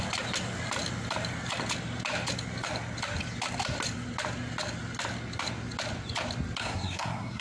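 Pestle pounding fruit in a tall mortar for rujak bebek: steady, even knocks about three a second.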